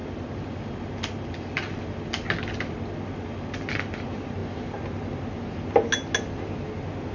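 Scissors snipping leaves off rose stems: scattered sharp clicks and snips. About six seconds in come a few louder knocks and clinks as a stem is put into a cut-glass vase, over a steady low hum.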